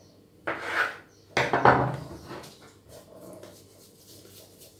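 A kitchen knife and dough worked on a floured countertop: two short knocking scrapes, about a second and two seconds in, the second louder, then soft rubbing as a piece of dough is rounded between the hands.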